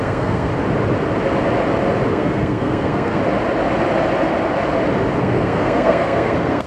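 Steady rushing wind noise with a faint wavering howl in it, cutting off suddenly near the end.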